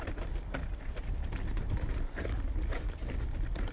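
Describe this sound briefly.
Trek Remedy mountain bike descending a rough trail: a steady low rumble of wind on the microphone, with frequent clicks and rattles from the bike and tyres over rocky ground.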